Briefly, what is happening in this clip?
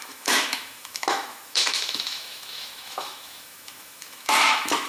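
Sneakers stomping on a small toy truck with a metal cab, crushing it against a board: a long run of irregular sharp cracks, crunches and knocks.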